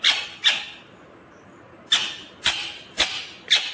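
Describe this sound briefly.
Rose-ringed parakeet calling.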